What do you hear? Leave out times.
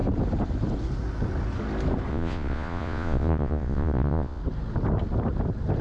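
Small boat running at speed through chop on its Evinrude 60 outboard: wind buffets the microphone, and the hull slaps on the waves amid spray, over the motor's drone.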